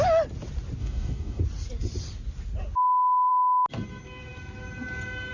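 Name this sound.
test tone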